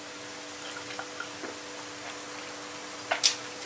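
A man drinking from a pint glass against a low steady hum: faint small sounds and ticks, then two short sharp sounds a little after three seconds in.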